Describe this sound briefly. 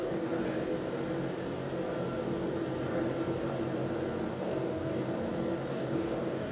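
Cremation chamber running with a steady mechanical hum from its burners and fan.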